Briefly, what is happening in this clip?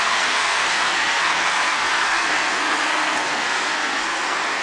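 Steady rushing noise, even and without clear beats or tones, from a train rolling along in the rain.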